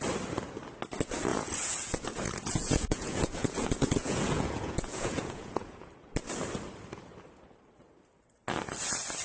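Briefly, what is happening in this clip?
Fireworks display: aerial shells bursting into dense crackling stars.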